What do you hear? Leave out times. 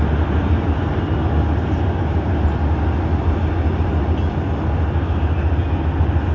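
Musa Pak Express passenger train pulling away, its wheels rumbling steadily on the rails and fading gradually as the last coach recedes.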